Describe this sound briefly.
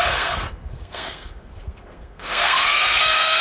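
Makita 40V cordless chainsaw cutting into a larch log in three runs.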